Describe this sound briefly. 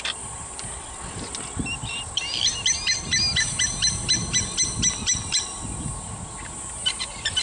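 Wild birds calling over a steady high-pitched insect hiss.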